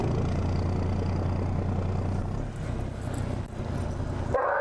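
Fishing boat's engine idling with a steady low hum under wind and water noise, while a fish is reeled up. Near the end comes a short shout.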